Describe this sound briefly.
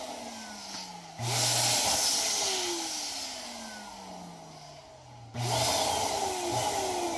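Electric balloon pump inflating a plastic balloon basketball, run in short bursts.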